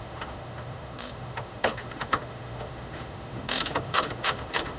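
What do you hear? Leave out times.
Ratcheting wrench clicking as it tightens a nut on a pop-up headlight motor's swing-arm shaft.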